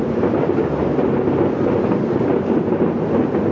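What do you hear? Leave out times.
Fireworks finale heard from afar: many shells bursting in quick succession, their booms and crackle running together into a continuous rolling rumble, like thunder.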